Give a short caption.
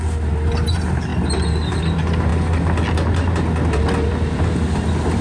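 Caterpillar tracked excavator's diesel engine running steadily under load, with a wavering hydraulic whine as the boom pushes into bushes.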